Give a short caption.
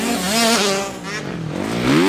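Motocross dirt bikes revving hard on the track, the engine pitch climbing and dropping back several times as they shift through the gears.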